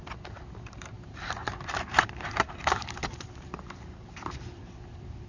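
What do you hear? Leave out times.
Cardboard box and clear plastic card sleeves being handled.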